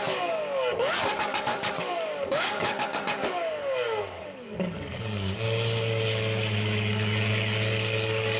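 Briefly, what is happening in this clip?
Lamborghini supercar engine.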